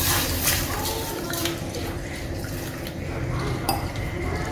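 Water poured from a steel tumbler into a steel bowl of split moong dal, loudest at the start, then a hand swishing and rubbing the wet lentils in the bowl to wash them, with small clicks against the steel.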